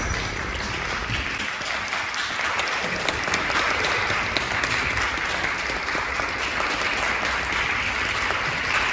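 Audience applauding, a steady run of clapping.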